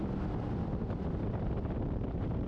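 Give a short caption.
Race car engine heard onboard, running at steady high revs.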